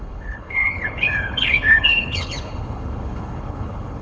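A songbird sings one short phrase of clear whistled notes that slide up and down, ending in a high twitter about two and a half seconds in. After that only a faint steady outdoor hiss remains.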